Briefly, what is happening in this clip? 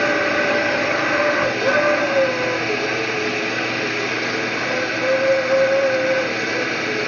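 Ridgid shop vac motor starting up and running, drawing air through a cyclone dust separator on a bucket as the wand sucks up a pile of sawdust. Its whine wavers and dips in pitch several times.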